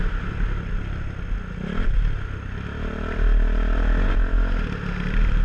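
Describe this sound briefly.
Motocross dirt bike engine revving hard.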